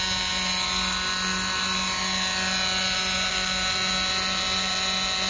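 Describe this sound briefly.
Small nitro engine of a Robbe Moskito Basic RC helicopter running, on its first run after five years unused and not yet re-tuned.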